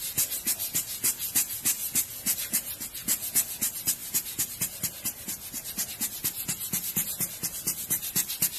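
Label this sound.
air blower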